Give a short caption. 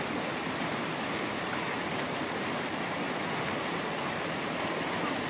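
Fast-flowing river water rushing steadily.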